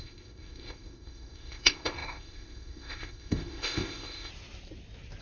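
Clinks and knocks of a metal cooking pot and its lid on an open wood fire, the sharpest about one and a half seconds in, over a low steady background.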